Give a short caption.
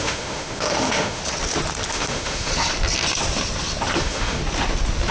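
Lid lifted off a large pot of soup boiling over a wood fire.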